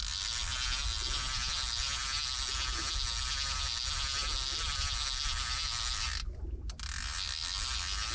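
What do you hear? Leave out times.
Baitcasting fishing reel ratcheting while a hooked fish fights on the line.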